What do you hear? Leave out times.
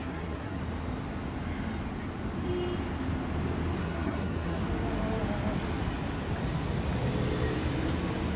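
City street traffic noise: cars and buses passing through an intersection.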